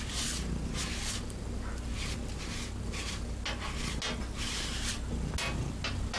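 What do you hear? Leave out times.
A domestic cat purring steadily while a sticky lint roller is rolled over its fur in repeated short, crackling sweeps.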